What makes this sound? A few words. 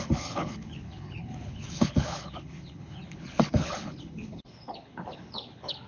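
knife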